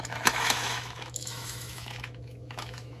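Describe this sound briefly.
Crinkling plastic bag and a rattle of chopped pecans being poured into a plastic measuring cup.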